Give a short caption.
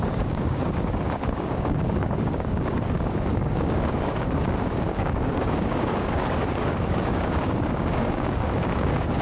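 Steady wind rush on the microphone of a Yamaha Sniper 155 motorcycle riding at speed, with its engine and road noise underneath.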